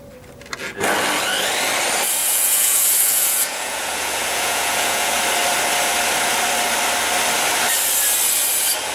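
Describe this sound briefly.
A table saw's circular blade starting up and cutting through rough timber boards, a loud steady sawing noise with three shriller spells.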